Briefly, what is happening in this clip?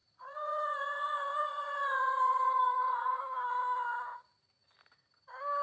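Two long, drawn-out howls, dog-like.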